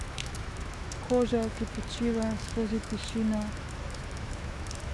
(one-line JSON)
{"title": "Secret listening to Eurydice, Celje, Slovenia - reading poems with raindrops", "date": "2014-06-13 17:58:00", "description": "reading fragmented poems of my own realities (Petra Kapš)\nlast few minutes of one hour reading performance Secret listening to Eurydice 13 / Public reading 13 / at the Admission free festival.", "latitude": "46.23", "longitude": "15.26", "altitude": "243", "timezone": "Europe/Ljubljana"}